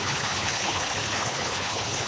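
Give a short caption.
Small thaw-fed waterfall: meltwater pouring over a low rocky step into a foaming pool, a steady rushing and splashing.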